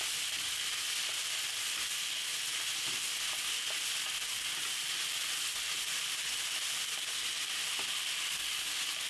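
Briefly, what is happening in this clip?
Sliced vegetables sizzling steadily in a hot wok while a wooden spoon stirs them.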